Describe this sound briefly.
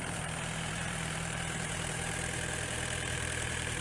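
Yanmar four-cylinder diesel engine of an IHI 55N2 mini excavator running steadily at idle.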